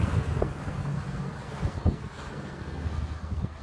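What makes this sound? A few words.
propeller aircraft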